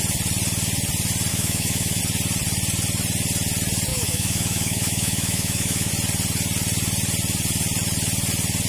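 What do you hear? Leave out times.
Water pump running steadily: a constant low hum under an even rushing hiss of spraying water, unchanging throughout.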